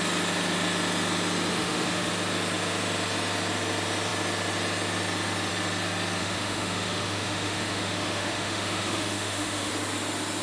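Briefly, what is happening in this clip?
Wood-Mizer portable band sawmill running, its engine a steady drone as the band blade saws a board off an oak cant.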